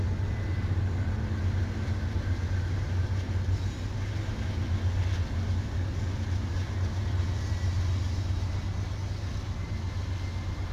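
Diesel freight locomotives rolling across a steel girder bridge: a steady, deep engine rumble with rail and wheel noise.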